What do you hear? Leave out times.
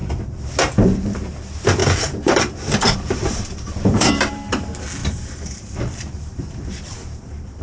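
Scattered clicks and knocks of switches and handling in a light aircraft's cockpit, heard through the intercom.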